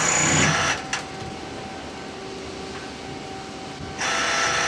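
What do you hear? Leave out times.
Murata MD200G turning center's two-spindle live-tool drill head drilling and chamfering holes in a metal flange.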